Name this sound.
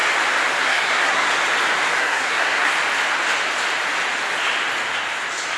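applause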